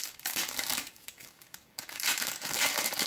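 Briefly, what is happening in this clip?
Foil Panini Adrenalyn XL card pack crinkling in the hands and being torn open.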